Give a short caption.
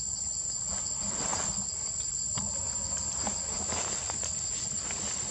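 Steady, high-pitched drone of forest insects, an unbroken two-toned whine.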